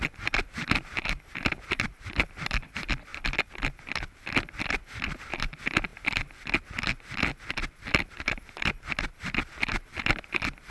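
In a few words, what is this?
footsteps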